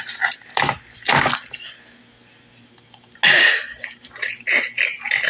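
A few short cracks and crunches as a steamed horseshoe crab's shell and innards are picked and pried apart by hand.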